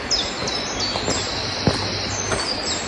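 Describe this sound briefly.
Woodland birdsong: many small birds chirping in quick, high notes, several at once. Footsteps on the path tap faintly now and then.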